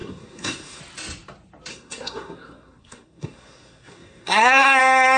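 A man's long, flat-pitched disgusted 'ehhh', held for about a second and a half near the end, as he tastes canned dog food. Before it come scattered soft clicks and scrapes of a fork on a paper plate.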